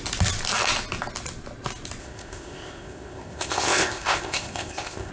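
Foil wrapper of a Panini Prizm baseball card pack being torn open and crinkled by hand, with two louder rips, one about half a second in and one about four seconds in.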